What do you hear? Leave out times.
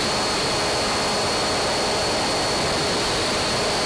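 Onboard sound of a 40-size radio-control model airplane's engine running at high revs, a steady high whine over heavy wind rush on the microphone, distorted by its loudness.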